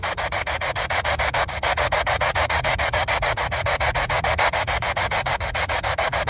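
SB7 spirit box sweeping through the FM radio band, its speaker putting out hissing static chopped into rapid, even pulses many times a second as it jumps from frequency to frequency.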